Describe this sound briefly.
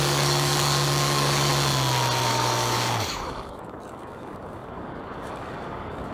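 Piper Cub's propeller motor running steadily with a whine.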